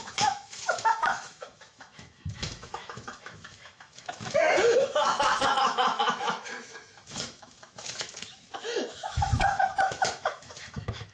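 A small dog scrambling and pushing against plastic wrap stretched across carpeted stairs: the wrap crackles and snaps, and the dog yelps and whines at times. A run of four short, sharp sounds comes near the end.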